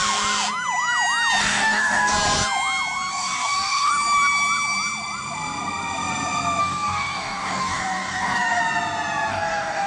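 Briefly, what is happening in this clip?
Several emergency-vehicle sirens on responding fire apparatus wail over one another, rising and falling.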